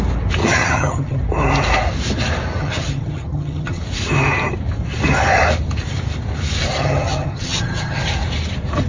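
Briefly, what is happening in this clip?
A man breathing heavily with effort, a few loud breaths and snorts at irregular intervals, while straining to push radiator hoses into place.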